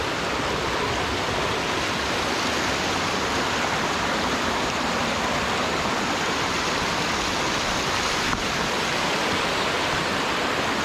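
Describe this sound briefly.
Clear, shallow rocky river rushing over boulders and small rapids: a steady, unbroken water rush.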